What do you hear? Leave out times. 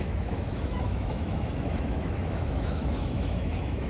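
Freight cars of a passing mixed manifest train rolling by at close range: a steady, loud rumble with the wheels clattering over the rails.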